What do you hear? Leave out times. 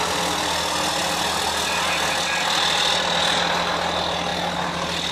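KAMAZ rally truck's diesel engine running steadily as the truck drives slowly past.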